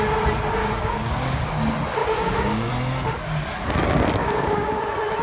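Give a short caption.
Drift car engine heard from inside the cabin, revving hard and repeatedly climbing in pitch and falling back as the car is held in a slide.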